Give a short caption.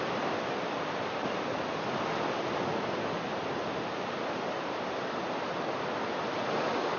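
Ocean surf breaking and washing up on a sandy beach.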